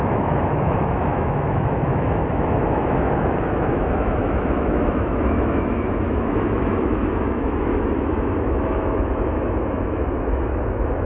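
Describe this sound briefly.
Boeing 787 airliner's twin jet engines on landing approach.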